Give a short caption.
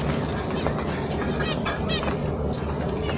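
Zebra finches calling quietly: scattered short, nasal chirps from several birds.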